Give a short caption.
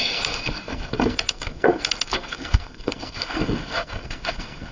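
Irregular sharp clicks, taps and light clattering of small hard objects being handled, coming in scattered clusters.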